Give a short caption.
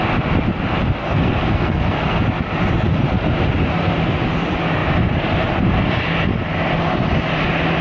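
Airbus A321 airliner's jet engines running at taxi power: a steady roar and whine.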